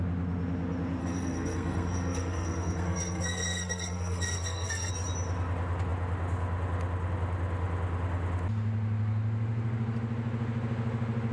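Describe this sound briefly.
Class 55 Deltic diesel locomotive, its two Napier Deltic two-stroke engines running, drawing into a platform and slowing past.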